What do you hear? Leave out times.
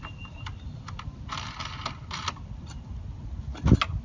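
Scattered clicks, taps and short rattles of plastic and metal parts of a Sun Joe electric tiller being handled during assembly.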